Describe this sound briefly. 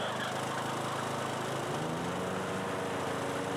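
Troy-Bilt Hydro Horse riding mower with its Kohler Courage 20 HP engine, running steadily while mowing grass with the deck blades turning.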